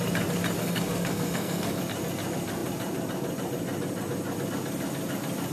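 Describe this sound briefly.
Automatic napkin paper folding machine running.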